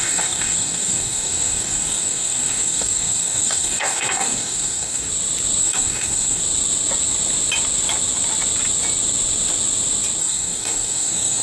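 Steady high insect chorus, crickets and the like, with a handful of sharp clicks and knocks from a trail camera in its security case being handled and set against a tree trunk.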